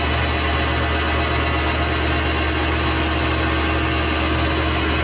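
Vevor MX 400 mini lathe running steadily, its motor and headstock turning the chuck with a low hum and an even hiss over it. A faint steady tone comes in about halfway through.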